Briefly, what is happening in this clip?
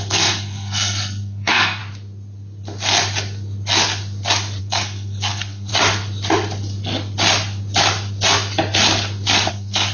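Kitchen knife chopping fresh parsley on a wooden cutting board.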